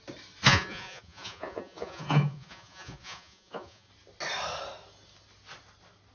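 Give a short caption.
Plate-loaded dumbbells being handled on a weight bench: several heavy knocks and clanks of the plates.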